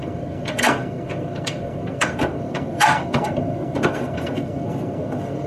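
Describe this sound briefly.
A handful of sharp clicks and knocks from hands handling a PC case.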